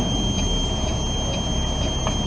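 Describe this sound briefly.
Diesel engine of a semi truck heard from inside the cab, a steady low rumble.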